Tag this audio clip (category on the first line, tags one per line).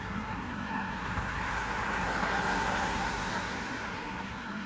Soundscapes > Urban
Drive-by
field-recording